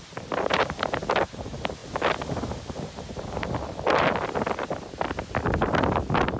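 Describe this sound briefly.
Strong gusting wind buffeting the phone's microphone: a loud, low rumble that surges and drops irregularly with each gust.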